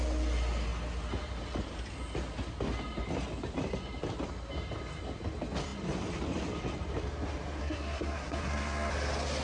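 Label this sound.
train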